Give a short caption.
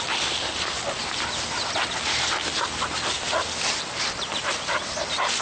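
Labrador–poodle mix puppy panting hard at close range while it plays, with irregular scuffling and rustling clicks. There are a few dull bumps against the microphone.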